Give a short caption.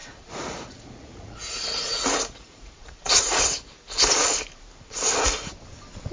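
Close-miked eating sounds.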